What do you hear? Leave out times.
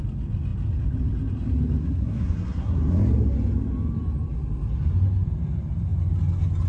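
Pickup truck engines rumbling low as the trucks drive slowly past.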